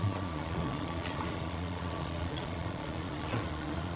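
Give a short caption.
Soft squishing and plopping of mango pulp scraped by hand from a plate into a steel jug of milk, with a few faint clicks, over a steady low hum.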